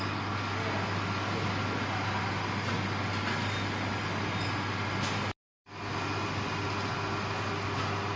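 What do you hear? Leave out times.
Steady machinery noise of an automatic solar panel production line running, with a constant low hum under it and faint scattered ticks.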